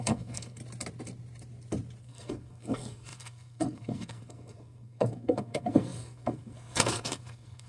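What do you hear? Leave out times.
Gloved hands handling wires and a tool at a furnace control board: irregular rustles, clicks and small knocks over a steady low hum.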